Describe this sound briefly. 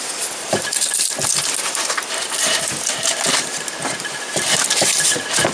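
Irregular clicks, knocks and scrapes as a knife with a hollow plastic handle is handled and fitted onto a wooden shaft.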